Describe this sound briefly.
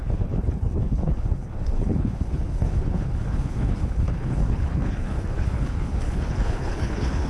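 Wind buffeting the camera microphone with a steady low rumble, over the wash of waves and surf.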